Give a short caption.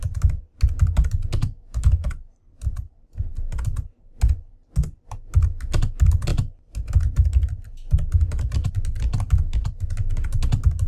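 Typing on a computer keyboard: quick runs of key clicks broken by short pauses between words and lines.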